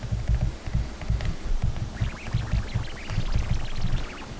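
Stylus writing on a tablet screen: a fast, uneven run of soft low thumps with faint ticks from the pen strokes.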